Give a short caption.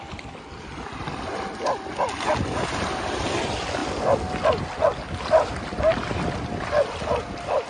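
Shallow sea surf washing and splashing around a golden retriever puppy as it wades through the water, with wind buffeting the microphone.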